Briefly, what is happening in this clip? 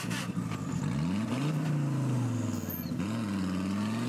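Off-road trial 4x4 special's engine revving hard under load as it climbs over rocks, the pitch rising and falling repeatedly as the throttle is blipped on and off.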